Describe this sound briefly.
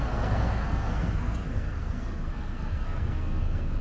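Street traffic: a car passes close by.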